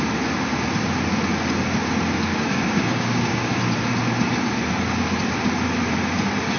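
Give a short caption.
Steady engine and tyre rumble of a car driving down a road, heard from inside the cabin.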